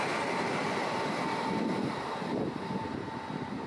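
Meridian Stadler FLIRT electric multiple unit pulling out and moving away: a rumble of wheels on rail with a steady high whine, fading over the last couple of seconds.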